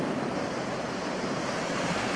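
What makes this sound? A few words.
waves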